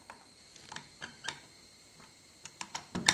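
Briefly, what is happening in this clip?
Plastic housing parts of a Festool TS55 track saw clicking and knocking as they are handled and fitted together.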